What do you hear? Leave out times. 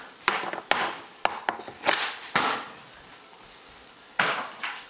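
Hockey stick blade knocking and scraping on a hardwood floor as shots are taken, in several bursts of sharp wooden clacks and scrapes separated by short pauses.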